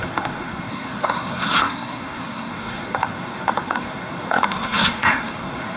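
Small kitchen knife slicing a strawberry on a wooden cutting board: a scatter of light taps and clicks as the blade meets the board, the sharpest one a little before the end.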